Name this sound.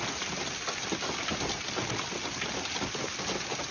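hail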